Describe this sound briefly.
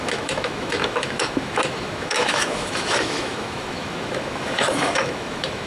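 Sharp plastic clicks and taps as a turntable's circuit board is worked loose from the plastic clips of its chassis.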